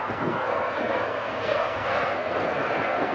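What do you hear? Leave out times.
Jet engines of a KLM Boeing 737 on its landing roll.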